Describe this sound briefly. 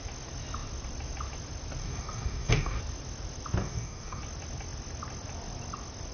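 Outdoor mountain-forest ambience: birds chirping now and then over a steady high-pitched drone.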